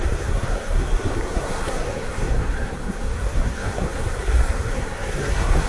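Peugeot Jetforce scooter engine running at a steady cruising speed, its pitch sagging and picking up again about half a second in, with wind rumbling on the microphone.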